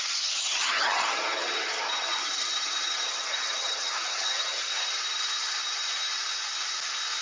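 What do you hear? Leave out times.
Steady high-pitched jet turbine whine and hiss on an airfield apron, with a thin steady tone riding on top.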